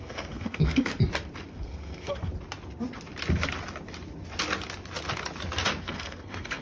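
Five-week-old puppies moving about a whelping pen: small paws pattering and rustling over newspaper, with scattered sharp taps and a few short, low puppy grunts.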